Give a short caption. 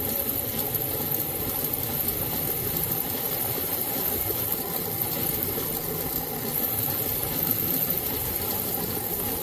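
A 52 V, 1800 W electric mini scrambler riding along, with tyre and wind noise.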